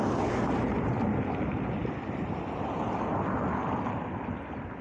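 Wind gusting across the microphone: a loud rush that swells at the start and eases toward the end.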